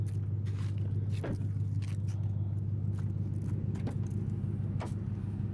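A car engine idling steadily with a low, even hum. A handful of sharp clicks and knocks sound over it, about a second apart at first and then sparser, as the car's door and rear hatch are handled.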